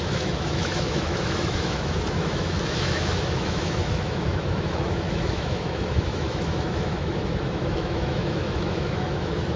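Steady low rumble of wind on the microphone, with small waves lapping at the river shore.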